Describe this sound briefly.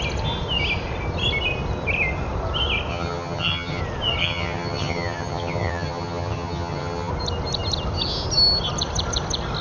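Many songbirds singing at once, a dawn chorus of short chirps and quick trills overlapping throughout.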